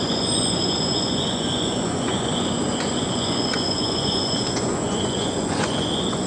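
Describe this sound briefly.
Rainforest insect chorus.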